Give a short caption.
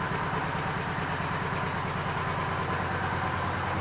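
Honda VTX1800 Retro's 1,795 cc V-twin idling steadily through its stock exhaust pipes.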